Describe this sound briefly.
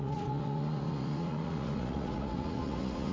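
Saker RAPX race car's engine heard from inside the cockpit under hard acceleration.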